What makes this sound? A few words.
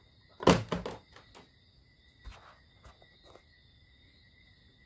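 handling knocks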